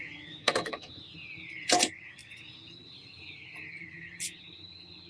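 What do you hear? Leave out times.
A few light metal clicks and taps as a rusty, dismantled adjustable wrench is handled and probed, over a faint high tone that slowly wavers up and down.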